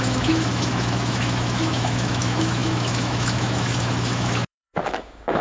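Steady rain falling, an even hiss with fine patter, over a low steady hum. It cuts off about four and a half seconds in, followed by a few short knocks.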